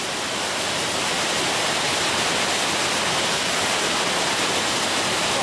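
Waterfall rushing close to the microphone: a steady rush of falling water that slowly grows louder.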